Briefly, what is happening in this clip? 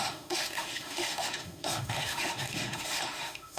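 A metal spoon stirring a thick curd (yogurt) and spice-powder marinade in a bowl, with wet scraping and mixing sounds and three sharp knocks.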